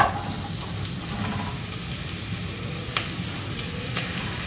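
Sliced onions dropped into hot coconut oil in a kadai, sizzling loudly as they hit and settling into a steady frying hiss with a few sharp pops.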